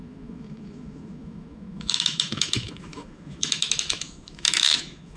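Hand crimping tool clicking as it crimps Weather Pack terminals onto wires: three quick runs of sharp clicks, about two, three and a half, and four and a half seconds in.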